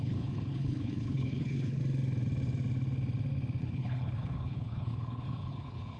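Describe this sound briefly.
Street traffic noise.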